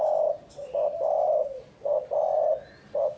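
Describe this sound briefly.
Spotted dove cooing.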